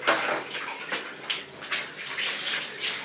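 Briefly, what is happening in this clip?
Water poured from a plastic mug over a puppy, splashing onto a tiled floor in repeated uneven pours and splashes.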